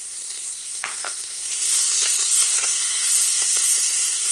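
Diced onions sizzling in bacon fat in a stainless steel pressure-cooker pot while a slotted spoon stirs them, clicking and scraping against the pot several times, with a sharp knock about a second in. The sizzle grows louder about two seconds in.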